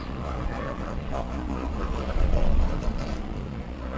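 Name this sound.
paintbrush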